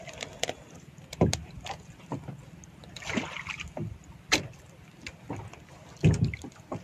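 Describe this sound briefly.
Irregular clicks and knocks from a squid being handled and cut on a wooden board in a small boat, with a few louder knocks and soft water sloshing in between.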